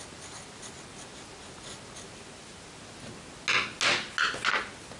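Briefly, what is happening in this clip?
Graphite pencil writing lightly on paper in faint scratchy strokes.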